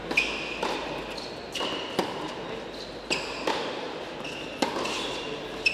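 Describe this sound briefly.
Tennis rally on an indoor hard court.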